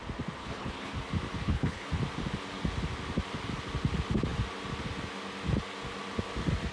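1970s Lyvia 8-inch desk fan running on its low speed: a steady whir of motor and blades that comes up to speed at the start. Irregular low thumps run through it, as the fan's breeze buffets the microphone.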